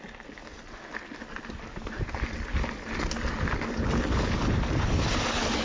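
Mountain bike rolling fast down a dirt trail: tyre rumble and frame rattle mixed with wind buffeting the microphone, growing louder from about two seconds in.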